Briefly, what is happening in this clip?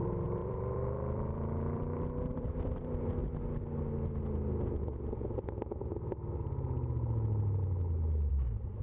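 Exhaust note of a Chevy Camaro SS 6.2-litre V8 through a Hooker BlackHeart stainless axle-back exhaust with straight-through mufflers, heard while the car drives. The pitch rises and falls in long sweeps several times.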